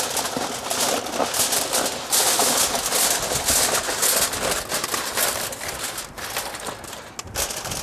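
Heavy-duty aluminium foil crinkling as it is pressed and crimped down over the rim of a disposable aluminium foil pan to seal it tight, an irregular crackle.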